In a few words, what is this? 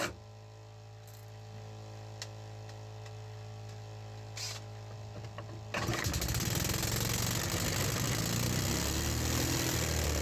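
engine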